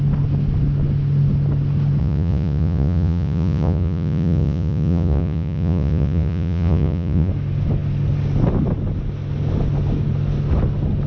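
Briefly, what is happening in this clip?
Small lobster boat's engine running steadily at speed, a constant low drone, under the rush of the bow wave spraying past the hull and wind on the microphone.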